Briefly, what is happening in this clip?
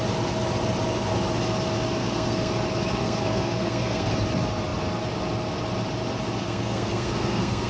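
Gleaner R60 combine running while harvesting soybeans: a steady, loud machine drone.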